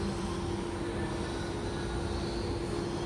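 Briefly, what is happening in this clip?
A steady hum holding one low tone over faint, even room noise.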